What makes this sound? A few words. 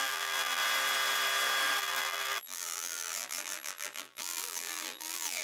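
power tool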